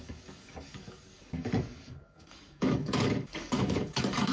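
Plastic food containers being set down and shifted on fridge shelves: a single knock about halfway through, then a run of knocks and clatter near the end.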